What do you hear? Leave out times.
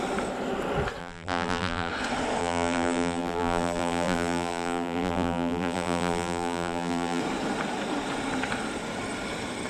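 Tyre rolling noise and wind on the camera from a Specialized Turbo Levo e-mountain bike riding over pavement and rough concrete.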